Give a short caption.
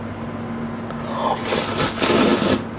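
A person slurping thin instant ramen noodles and seaweed soup: a quick run of short slurps.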